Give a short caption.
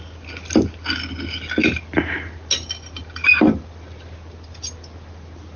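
Metal knife and fork clinking and scraping on a ceramic plate while cutting fried egg and bacon, with quiet chewing between the clinks. The clinks are scattered and sharp.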